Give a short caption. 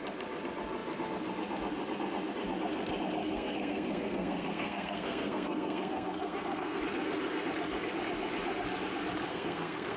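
Model Mikado steam locomotive and its passenger cars running past on model track: the wheels rumble with a rapid, even clicking.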